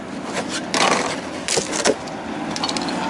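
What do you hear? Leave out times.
Tin snips cutting a disc out of thin plywood: an irregular run of sharp snaps and crackles as each bite goes through the wood, some in quick bursts.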